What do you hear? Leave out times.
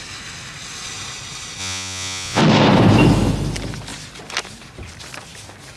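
Explosive charges and firecrackers going off.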